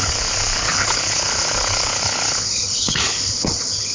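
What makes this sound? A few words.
dart blaster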